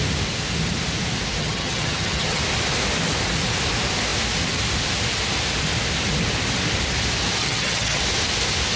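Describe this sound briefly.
Heavy rain pouring down in a storm, a steady hiss that swells louder now and then.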